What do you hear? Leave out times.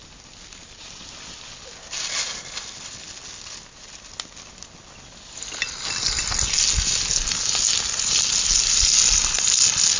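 Floured fish fillets (cabeza amarga) frying in hot oil in a pan over a wood fire.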